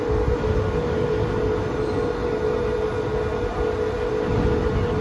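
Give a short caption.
Steady machine hum with one constant mid-pitched tone from an idling CNC servo turret punch press, with no punching strokes.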